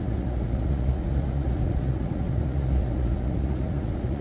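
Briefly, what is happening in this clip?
Steady road noise inside a moving car: an even, low rumble of the car driving along a paved road, with no distinct events.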